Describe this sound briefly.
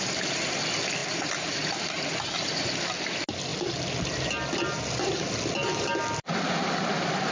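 Shallow river rushing steadily over stones, broken by several abrupt edits.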